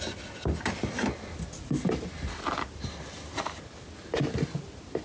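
A hand rummaging in a toy washing machine's plastic drum: scattered light plastic knocks and clicks with some rubbing, in small clusters about a half, one and a half and four seconds in.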